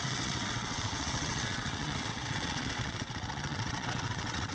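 Dirt bike engine idling steadily, with a rapid, even firing beat.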